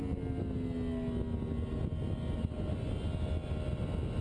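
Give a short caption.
2009 Yamaha R1's crossplane inline-four engine heard onboard at speed, its note rising under acceleration and falling as the bike slows for corners, several times over.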